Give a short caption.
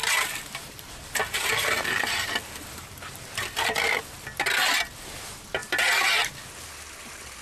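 Burning charcoal and embers being raked across a brick oven floor with a pole, in about six short bursts of scraping with a glassy clinking of coals.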